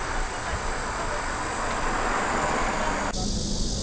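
Outdoor summer ambience: a steady high-pitched chorus of insects over a low rumble. In the middle, a louder rushing noise starts and stops abruptly and lasts about three seconds.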